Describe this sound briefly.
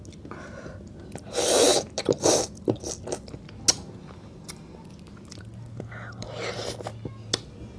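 Close-up eating sounds of a cooked lobster claw being sucked and chewed at its open end: two loud slurps.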